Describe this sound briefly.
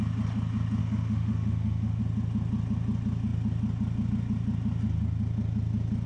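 A first-generation Sprinter van's diesel engine just after starting.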